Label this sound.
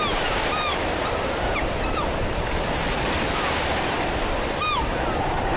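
ocean waves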